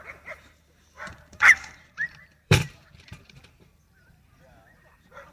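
Agility seesaw plank banging down onto the ground as the dog tips it, one sharp bang about two and a half seconds in.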